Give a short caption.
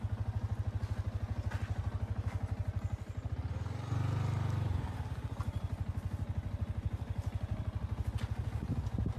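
Motorcycle engine running at low speed in a low gear over a rough, rocky mud track, with a few knocks from the bike on the stones.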